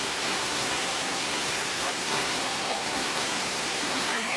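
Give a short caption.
Waterfall.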